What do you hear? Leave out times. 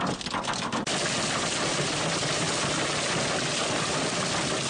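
Wind-driven large hail and rain pelting a vehicle in a severe thunderstorm. It is a dense, steady noise that shifts abruptly a few times.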